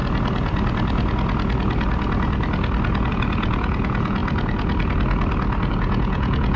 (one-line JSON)
{"title": "馬公港, Penghu County - In the fishing port", "date": "2014-10-22 07:05:00", "description": "In the fishing port\nZoom H2n MS+XY", "latitude": "23.57", "longitude": "119.57", "altitude": "8", "timezone": "Asia/Taipei"}